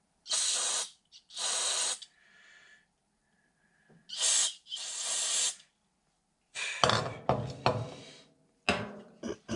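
Aerosol cleaner sprayed through a thin straw into the jets and passages of a disassembled carburetor: four short hisses in the first six seconds, then longer, rougher spraying with a few knocks in the last three seconds.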